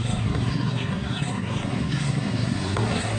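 Cricket bat striking the ball: a single sharp crack about two and a half seconds in, over a steady low hum and faint short high chirps.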